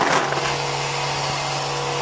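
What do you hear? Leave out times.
A small power tool's motor running steadily with a constant hum and hiss.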